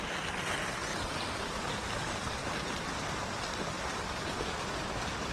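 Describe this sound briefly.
Several fountain jets spraying up and splashing back into a shallow ornamental pool: a steady rush of falling water.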